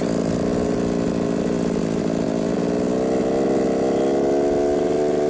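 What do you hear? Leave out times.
Small engine idling steadily.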